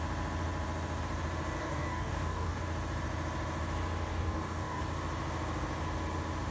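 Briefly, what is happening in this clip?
A ferry's engine running steadily: a loud, unbroken low hum with several steady tones above it.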